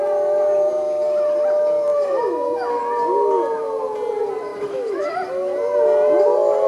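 Several wolves howling together, long overlapping howls held at different pitches, with short quick dips and rises in pitch among them.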